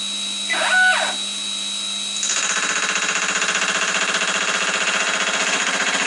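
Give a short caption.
Belt-driven milling spindle running with its cutter cutting gear teeth into an aluminium blank: a steady, loud machining whine.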